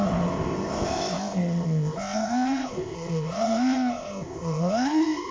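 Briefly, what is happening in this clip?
Brushless motors and propellers of an FPV quadcopter, heard from the camera mounted on it.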